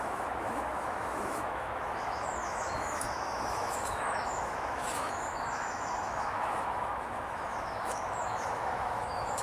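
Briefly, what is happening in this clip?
Small woodland birds chirping and trilling again and again, high-pitched, over a steady background hiss.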